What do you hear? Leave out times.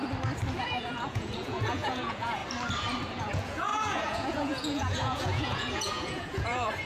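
Basketball bouncing on a hardwood gym floor during play, a series of irregular low thumps that echo in the large gym, under the chatter and calls of the crowd and players.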